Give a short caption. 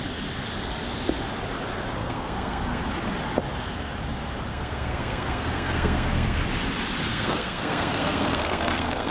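Road traffic on a wet, slushy street.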